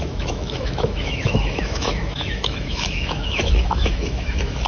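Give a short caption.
Close-up chewing and wet mouth smacks of someone eating chicken on the bone with their hands, with many short scattered clicks.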